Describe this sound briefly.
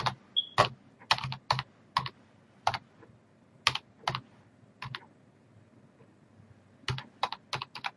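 Typing on a computer keyboard: quick, irregular keystrokes.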